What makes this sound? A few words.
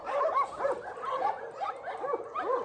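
dog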